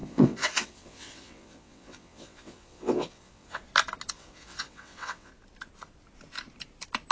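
Small metal clicks and taps from Tunturi Pappa moped drum brake parts being handled and fitted: the cam lever going onto its shaft on the brake backing plate. The clicks come irregularly, with the sharpest ones near the end.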